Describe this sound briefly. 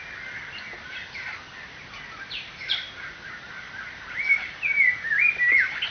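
Birdsong.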